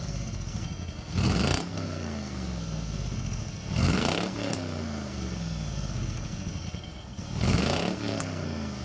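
Chevrolet Corvette LS1 V8 idling, revved three times a few seconds apart; each rev climbs sharply and falls back to idle.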